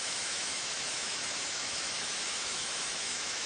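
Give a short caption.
Loud, steady static hiss, like white noise, that cuts in abruptly just before and stays level with nothing else audible through it: noise on the recording's soundtrack rather than a sound of the scene.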